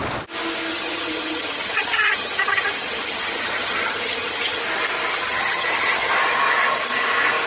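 Plastic squeaking and creaking as a small elbow fitting is screwed by hand into a freshly drilled hole in a plastic intercooler pipe, cutting its own thread. A few short squeaks come about one and a half seconds in, followed by occasional faint ticks.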